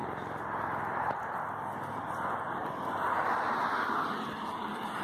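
Jet airliner passing low overhead: a steady rushing engine noise that swells to its loudest about three and a half seconds in, then eases.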